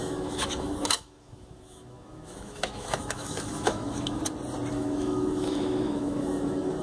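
Scattered small plastic clicks and knocks as a 2-DIN car DVD head unit is handled and fitted into a plastic dash trim frame from behind, with handheld-camera handling noise. One louder click about a second in, then about a second of near silence, over a faint steady hum.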